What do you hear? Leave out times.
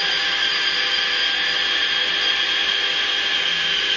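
Water-cooled brushless CNC router spindle running with a steady whine as its cutter carves into a slice of log, wood chips hissing into the spindle-driven passive dust shoe. Short higher-pitched whirs come and go a few times.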